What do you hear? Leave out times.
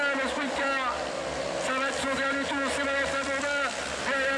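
Autocross race cars' engines running hard around a dirt circuit, their pitch repeatedly rising and falling as they rev and lift, with no pause.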